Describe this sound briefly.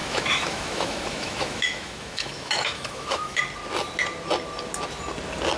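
Metal spoon and fork clinking and scraping against a ceramic plate in irregular taps, some with a brief ring.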